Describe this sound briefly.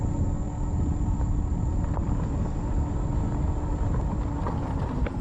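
Fat-tire electric bike riding over a rough dirt and sand trail: a steady low rumble of tyres and wind, with scattered knocks and rattles from bumps.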